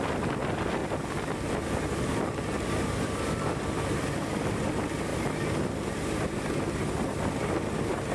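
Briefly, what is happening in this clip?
Motorboat running steadily at speed, engine drone mixed with the rush of water from its wake, and wind buffeting the microphone.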